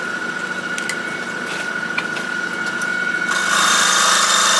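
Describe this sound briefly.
Wood lathe running with a steady high whine while a bowl gouge cuts the spinning maple burl and its epoxy fill.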